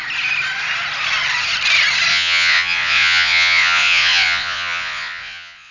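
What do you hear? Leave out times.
A large flock of roosting parrots, red-crowned parrots among them, squawking all together in a dense chorus of harsh calls.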